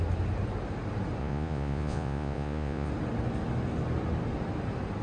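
Mercedes-Benz Citaro city bus driving, heard inside the passenger cabin: a steady low engine and drivetrain hum under road noise.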